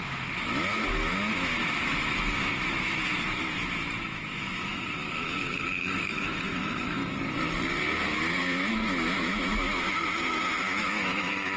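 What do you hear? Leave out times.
MX2 motocross bike engine on a dirt track, revving hard and dropping off again and again as the rider accelerates, shifts and brakes through the corners, with wind rushing over the helmet camera.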